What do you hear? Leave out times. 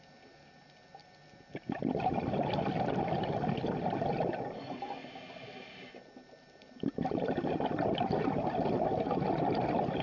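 Scuba diver's exhaled bubbles gurgling out of the regulator underwater in two long breaths.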